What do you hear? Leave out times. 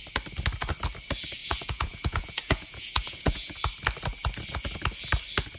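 Night ambience: a steady, high-pitched chorus of crickets with many irregular sharp clicks and crackles over it.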